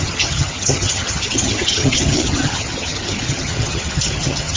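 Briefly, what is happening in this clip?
Rain falling steadily on a road and verge, an even hiss with scattered drops ticking on nearby surfaces.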